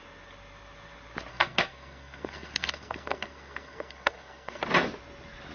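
Small handling noises from banding pliers being worked on a hummingbird's leg band: a few sharp clicks and light knocks. The loudest knock comes about four and a half seconds in.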